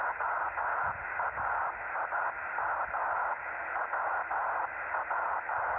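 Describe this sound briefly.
Upper-sideband radio receiver audio: a loud, rough hiss confined to the narrow voice band, broken by short irregular dropouts. This is the smeared, noise-like sound of a 10 GHz signal scattered off rain, heard through a transverter's 144 MHz IF.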